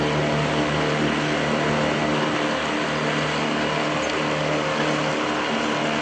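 Small boat's motor running steadily at a constant speed, a drone that holds one pitch, under way across floodwater.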